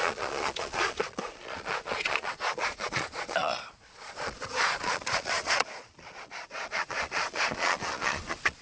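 Cloth towel rubbed hard back and forth over a plastic truck door panel, a fast run of scrubbing strokes with a short pause about three and a half seconds in, wiping off sprayed degreaser and grime.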